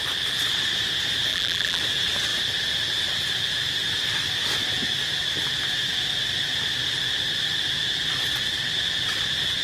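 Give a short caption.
Steady chorus of insects, a constant high-pitched drone that holds an even level throughout, with a few faint clicks.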